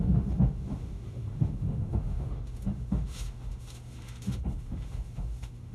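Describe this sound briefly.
JR 373-series limited express train heard from inside the passenger car: a low running rumble with irregular wheel clicks and knocks over rail joints and points.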